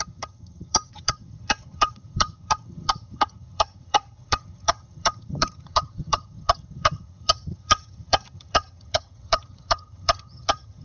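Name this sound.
hammer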